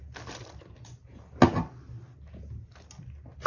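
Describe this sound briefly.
Food-preparation sounds: a long series of sharp knocks in irregular runs, as of a knife chopping on a cutting board, with dishes clattering.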